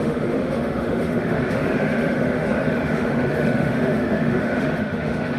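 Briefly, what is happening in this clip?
Steady mechanical running noise with a faint hum in it, holding an even level throughout.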